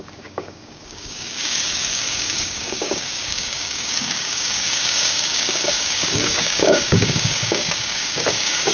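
Water-soaked ears of corn in their husks sizzling on a hot grill grate. The steady hiss starts about one and a half seconds in, with a few dull knocks as more ears are laid on the grate.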